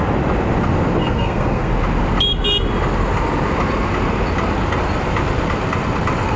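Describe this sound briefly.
Motorcycle riding in city traffic: steady road and engine noise with wind on the microphone, as the bike slows to a crawl in a jam. Vehicle horns honk several times.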